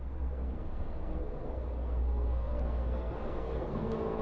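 A low, steady rumble, getting a little louder about two seconds in.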